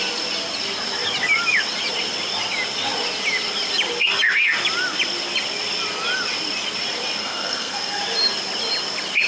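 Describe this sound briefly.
Red-vented bulbul calling.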